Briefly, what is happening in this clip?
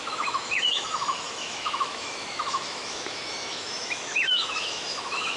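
Several wild jungle birds calling together.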